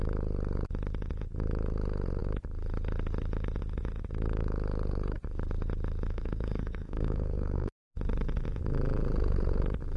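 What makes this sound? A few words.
cat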